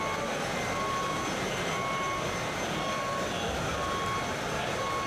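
Reversing beeper from the sound module of a 1:14-scale RC Volvo truck, sounding short, steady beeps about once a second as the truck backs up. The beeps sit over a steady background noise.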